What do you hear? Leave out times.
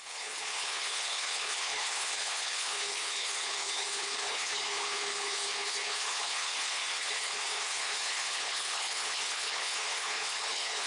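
Angle grinder grinding the top off a fresh weld bead on steel.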